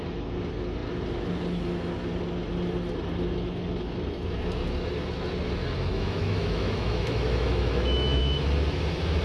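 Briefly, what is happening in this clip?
Scania N230UD OmniCity bus's five-cylinder diesel engine and drivetrain heard from inside the saloon while the bus is on the move.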